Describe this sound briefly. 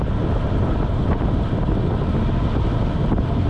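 Wind rushing over the microphone of a camera mounted on a road bike moving at about 30 mph, a loud, steady noise heaviest in the low end.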